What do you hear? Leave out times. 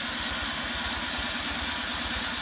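Vertical band sawmill running steadily, free-running between cuts while a mahogany log is brought to its table.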